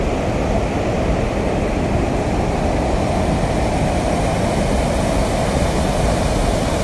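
Water pouring over a low dam spillway, a steady, even rush with no break.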